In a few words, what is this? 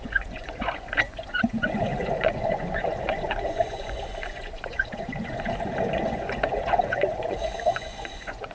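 scuba regulator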